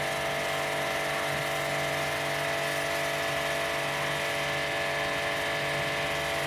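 StarQ W3 1800-watt electric pressure washer running steadily: the pump motor hums under the hiss of the high-pressure water jet spraying from the gun.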